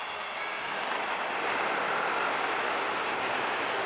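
A passing train's wheels rumbling on the rails, building over the first two seconds and then holding steady and loud.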